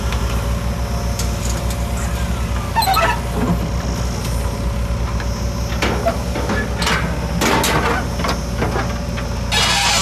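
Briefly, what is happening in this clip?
JCB 3DX backhoe loader's diesel engine running steadily as it digs and loads soil, with a thin steady whine over it. Scattered clanks and scrapes come through.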